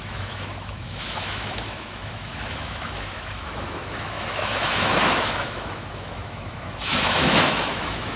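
Small waves washing onto a sandy beach, the wash swelling up three times in the second half, with wind rumbling on the microphone underneath.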